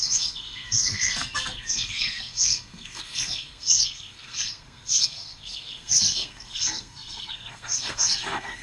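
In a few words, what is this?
bird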